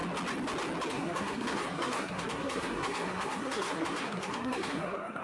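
Train passing directly over a phone lying between the rails: a very loud rush of wheel and undercarriage noise with rapid clattering. It drops away abruptly about four and a half seconds in as the last carriage clears, leaving a few faint clicks.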